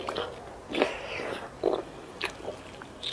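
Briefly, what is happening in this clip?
Close-miked eating sounds: a person biting into and chewing braised beef bone marrow, a series of irregular short mouth clicks and smacks.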